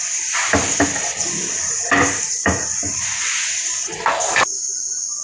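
Whole spices (cinnamon, cloves, bay leaves) sizzling in a little hot ghee in an aluminium pressure cooker, a steady hiss broken by about seven sharp crackling pops, the loudest about two seconds in. The sizzle dies down near the end.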